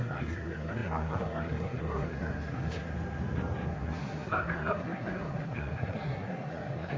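Steady low rumble of a car ferry's engines running at the slipway, with people talking around and a laugh late on.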